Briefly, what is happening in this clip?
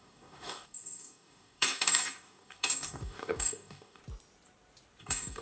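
Close-up handling sounds of a leather-wrap journal: a couple of light taps.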